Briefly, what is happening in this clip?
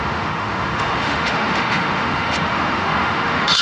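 A folding steel pocket stove being unpacked and unfolded: scattered sharp clicks and light metal clinks as its panels are opened out and the stove and fuel-tablet box are set down on a wooden table.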